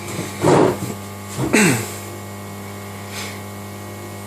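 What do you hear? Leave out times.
Steady low electrical hum.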